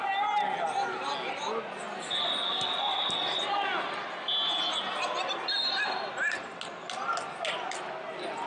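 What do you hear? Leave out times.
Busy wrestling-hall din, with coaches and spectators shouting and chattering in a large echoing room.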